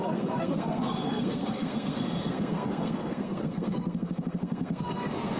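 Several motorcycles running along a dirt track, heard from one of the bikes, with people's voices over the engines. A rapid pulsing runs for about a second, about three and a half seconds in.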